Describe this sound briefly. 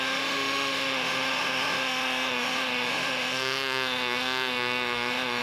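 Jaskolka Mk II 2.5 cc model diesel engine running at high speed on a test stand, with a steady, loud buzz.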